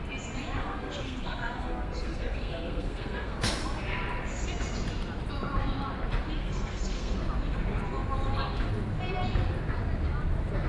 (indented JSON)
{
  "title": "THSR Taichung Station - Station hall",
  "date": "2013-10-08 15:54:00",
  "description": "from Station hall walking to Platform, Station broadcast messages, Sony PCM D50+ Soundman OKM II",
  "latitude": "24.11",
  "longitude": "120.62",
  "altitude": "31",
  "timezone": "Asia/Taipei"
}